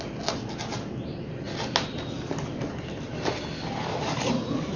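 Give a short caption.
Cardboard box being opened by hand and a plastic toy helicopter lifted out of it.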